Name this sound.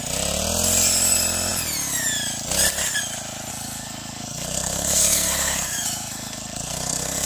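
brush cutter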